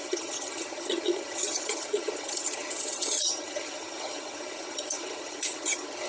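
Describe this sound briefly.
A screwdriver prying the steel rear differential cover off a Dana 35 axle housing: light scrapes and small metal clicks.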